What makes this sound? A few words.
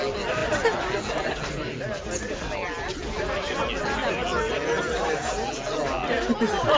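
voices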